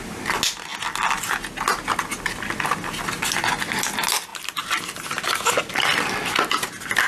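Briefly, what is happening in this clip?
Cardboard and plastic packaging handled by hand.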